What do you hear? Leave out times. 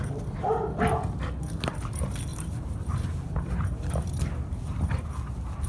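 Two dogs, a golden retriever and a smaller brown dog, play-fighting.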